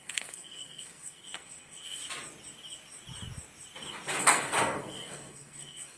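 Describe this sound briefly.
Night insects chirping in a fast, even repeating pattern.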